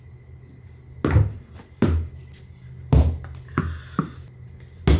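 Tennis balls thrown against a padded foam wedge mat and bouncing on a rubber gym floor: about six dull thuds, roughly a second apart.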